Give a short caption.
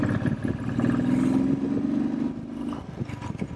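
Motorcycle engine running at a steady, even beat while being ridden, heard from the bike.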